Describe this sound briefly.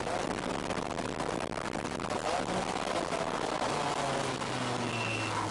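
Race car engine running hard, heard from inside the stripped-out cockpit, its pitch rising and falling as the car accelerates and slows.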